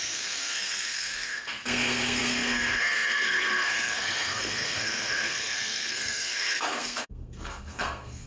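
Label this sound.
power tool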